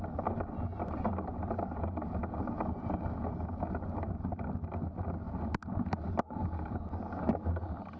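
Riding noise from a Specialized Crux Elite X1 cyclocross bike in a muddy race: a steady rush of wind over the microphone with tyre and drivetrain rattle. There are a few sharp knocks about two-thirds through and again near the end, as the bike jolts over rough ground.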